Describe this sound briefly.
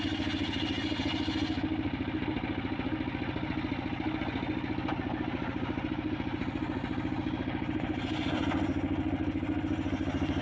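Homemade engine-driven circular sawmill running steadily while its large blade cuts coconut-palm logs lengthwise. There are several stretches of louder, higher-pitched cutting noise as the wood is fed into the blade.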